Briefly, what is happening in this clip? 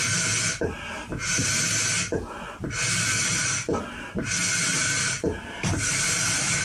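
A 16-inch Unique latex balloon being blown up by mouth.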